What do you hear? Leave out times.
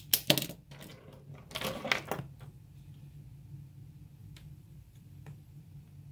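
Plastic pens knocking and clattering on a desk as one pen is put down and another picked up.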